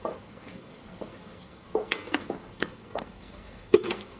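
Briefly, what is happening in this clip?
Plastic blender jar and lid clicking and knocking as they are fitted and set on the base.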